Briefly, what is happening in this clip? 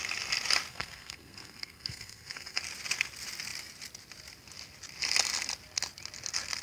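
Ground pangolin digging with its front claws into a mound of red soil.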